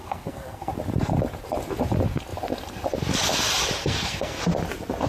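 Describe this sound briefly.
Irregular wet clicks and smacks of a mother dog's mouth as she licks and chews after whelping.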